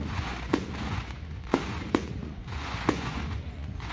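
Aerial firework shells bursting: about six sharp bangs in four seconds, irregularly spaced, over a steady hiss.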